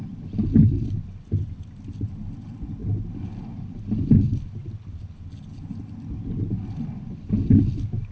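Quad sculling shell under way: a surge of oar and water noise with each stroke, three strokes about three and a half seconds apart, over a steady low rumble.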